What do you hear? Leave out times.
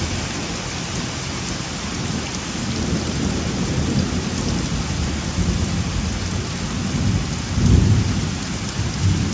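Thunder rolling and rumbling over steady heavy rain.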